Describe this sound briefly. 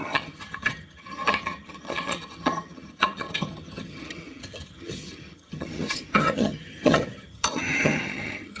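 Irregular metallic clinks, knocks and scraping as hands handle metal parts and tools around a Minneapolis Moline G900 tractor's exhaust manifold during refitting of the manifold gaskets.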